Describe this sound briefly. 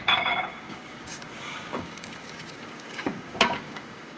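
Irregular metallic clanks and clinks of steel press tooling and hub parts as the gearing is pressed out of a John Deere final drive torque hub in a shop press and the tooling is lifted away.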